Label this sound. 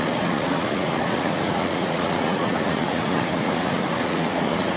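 outdoor ambience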